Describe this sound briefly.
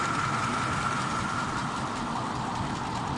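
Miniature live-steam locomotive running with its train of coaches, heard from on board: a steady running rush of wheels on rails, with bursts of rail-joint clicks now and then.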